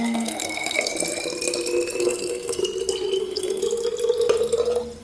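Distilled water poured from a plastic measuring jug into a small amber glass bottle: a steady trickle whose pitch rises as the bottle fills, with a light knock about four and a half seconds in before the pour stops.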